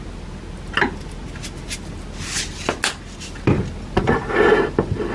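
Kitchen handling sounds of utensils and dishware on a countertop. A sharp click comes about half a second in and two more about two and a half seconds in, then a dull knock about three and a half seconds in. A brief rubbing noise follows as the ceramic bowl is moved and lifted.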